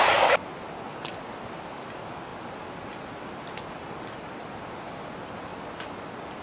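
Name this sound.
camping gear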